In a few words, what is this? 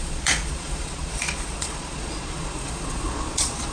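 lock pick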